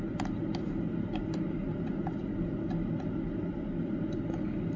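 Steady low whir of a fume extractor fan, with a few faint clicks and taps from handling the circuit board and soldering iron.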